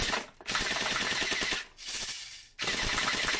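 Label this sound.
pellet gun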